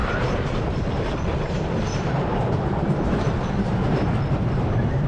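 Wooden scenic railway roller coaster train running along its track: a loud, steady low rumble with rapid clatter from the wheels on the wooden track.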